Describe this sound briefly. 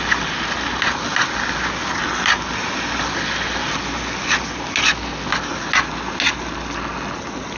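Ground beef with chopped bell pepper and onion sizzling in a skillet as it is stirred and broken apart.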